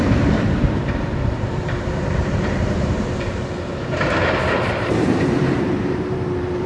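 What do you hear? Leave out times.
Empty B&M hyper coaster train running over its steel track during testing.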